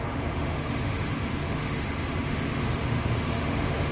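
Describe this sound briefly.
Horn of the CN C44-9W diesel locomotive sounding a series of about six blasts for a grade crossing as the train approaches, over the low rumble of the engine and train. The horn's pitch drops on the last blasts as the locomotive passes close by.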